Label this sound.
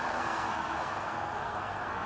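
traffic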